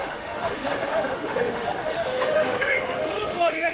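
Several people talking over one another in a steady murmur of chatter, with no single clear voice.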